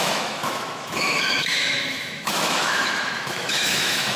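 Badminton rackets striking the shuttlecock during a fast doubles rally: sharp echoing hits, two loud ones about two and a half seconds apart with lighter ones between, and short high squeaks of court shoes on the floor.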